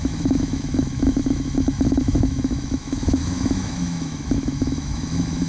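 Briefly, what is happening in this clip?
KTM Freeride 350's single-cylinder four-stroke engine running under way on a rough dirt trail.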